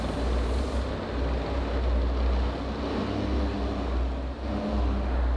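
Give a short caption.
Ferrari Portofino's twin-turbo V8 idling, a deep, uneven low rumble.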